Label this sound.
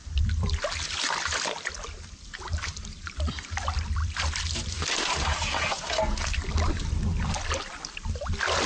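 water splashing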